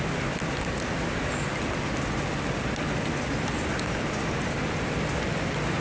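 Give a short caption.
Steady rain falling on wet tarmac.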